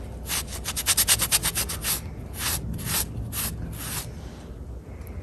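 A cloth rag rubbed back and forth along a steel knife blade, wiping corrosion residue off the H1 blade after a saltwater test. It starts as a quick run of strokes, then slows to a few separate wipes, and stops a little after four seconds in.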